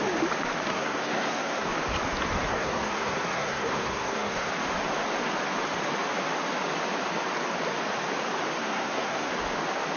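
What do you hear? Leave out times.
Shallow mountain stream running over a stony bed: a steady rush of water.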